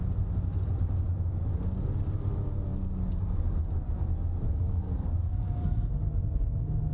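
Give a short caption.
Porsche 997 Turbo's twin-turbo flat-six heard from inside the cabin while lapping a track at speed, the engine note climbing with the revs and dropping back several times at gear changes and braking.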